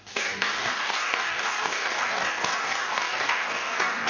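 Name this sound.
applause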